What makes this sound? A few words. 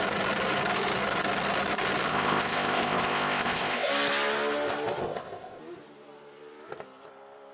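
drag racing vehicle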